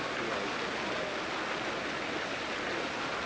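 Water from an artificial waterfall falling over rocks in a zoo enclosure: a steady, unbroken rush of water.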